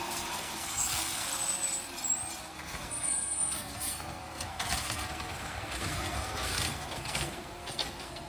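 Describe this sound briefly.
Diesel engine of an Autocar ACX garbage truck with a McNeilus ZR side-loader body running as the truck drives off up the street, with short air-brake hisses.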